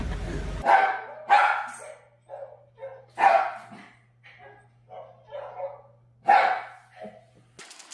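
A dog barking: four loud barks with several quieter, shorter ones between them.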